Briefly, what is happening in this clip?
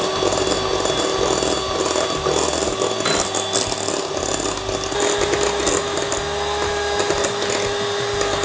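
Electric hand mixer running steadily at one speed, its beaters whipping a thick cream-cheese mixture, with occasional clicks.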